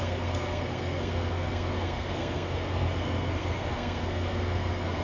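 Steady low hum with an even hiss: background room noise, with no other clear sound.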